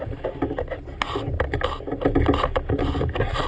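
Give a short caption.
Choppy harbor water slapping and splashing against a small boat's hull in irregular knocks, over a low wind rumble on the microphone.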